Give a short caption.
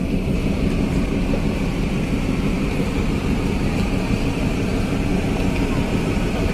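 Steady low drone of a passenger ferry's engines and deck machinery heard on the open deck, with wind buffeting the microphone.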